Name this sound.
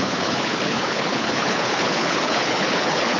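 fountain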